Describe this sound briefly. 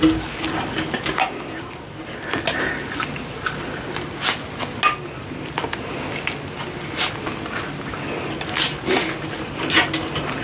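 Metal ladle clinking against a pan and a glass bowl as thick soup is ladled out: irregular sharp clinks.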